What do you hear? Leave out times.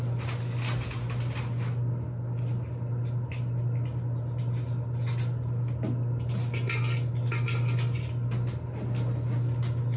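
A steady low hum under scattered light clicks and taps.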